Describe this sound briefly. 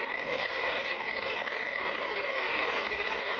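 Traxxas UDR RC truck driving, heard from a camera mounted on it: its brushless electric motor and drivetrain whine steadily over tyre and road noise, with a constant high-pitched tone throughout and middle tones that shift slightly with speed.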